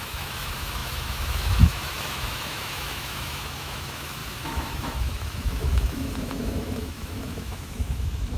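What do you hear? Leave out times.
Water sizzling and boiling off into steam on a hot Blackstone flat-top griddle around eggs cooking in metal egg rings, steaming the eggs.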